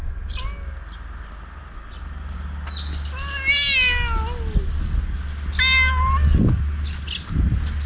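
A domestic cat meowing three times: a brief meow, then a long drawn-out one about three and a half seconds in that sinks in pitch at the end, then a shorter one about six seconds in.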